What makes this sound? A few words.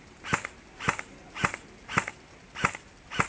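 airsoft gun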